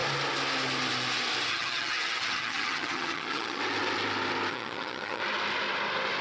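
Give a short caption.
Avro Lancaster bomber's four Rolls-Royce Merlin V12 engines running as it flies past overhead. The engine note falls slowly in pitch as the aircraft moves away.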